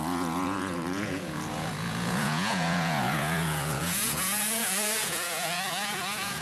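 Motocross bike engines revving, their pitch rising and falling repeatedly with the throttle, several engines overlapping.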